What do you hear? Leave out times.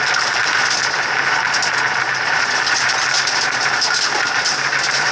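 Hyundai Accent rally car heard from inside the stripped cabin while driven hard on a dirt stage: the engine runs at speed under constant rattling and clicking.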